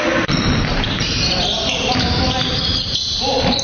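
Indoor basketball game sound: a basketball bouncing on a gym floor amid players' voices. The sound cuts out briefly about half a second in.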